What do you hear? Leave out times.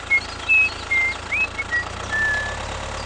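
Tractor engine running steadily at idle, a low even hum.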